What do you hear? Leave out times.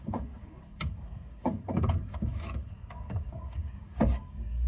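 Irregular metallic knocks, clanks and rattles of tools and a rear coilover strut being handled and worked into place, many sharp strikes at uneven intervals over a low rumble.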